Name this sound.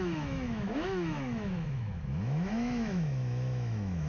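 motorcycle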